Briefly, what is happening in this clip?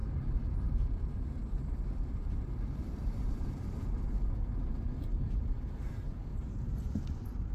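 Steady low road rumble of a car driving, heard from inside the cabin: tyre and engine noise at cruising speed.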